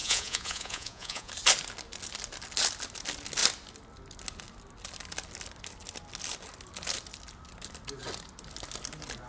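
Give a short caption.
Foil trading-card pack wrappers being torn open and crinkled by hand, in irregular crackles and rips.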